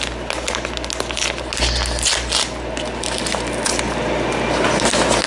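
Brownie mix bag crinkling and crackling as it is handled close to the microphone, with many irregular sharp crackles.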